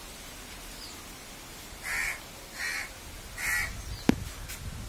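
Three short harsh calls, evenly spaced a little under a second apart, then a single sharp knock near the end.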